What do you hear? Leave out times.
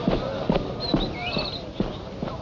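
Jungle bird calls.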